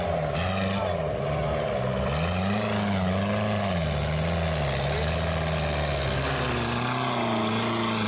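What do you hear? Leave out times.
Modified off-road 4x4 engines revving hard, the pitch climbing and falling again and again under heavy throttle.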